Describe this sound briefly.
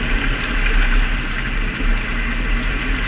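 Jeep Wrangler JK running through a muddy pond, its engine droning steadily while muddy water splashes and sloshes around the tyres.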